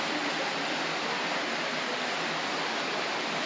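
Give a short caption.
Steady, unbroken rush of flowing water.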